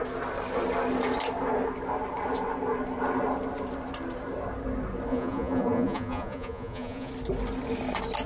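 A corduroy cap being handled and repositioned at an industrial sewing machine: cloth rustling and a few sharp clicks, the loudest near the end, over a steady low hum.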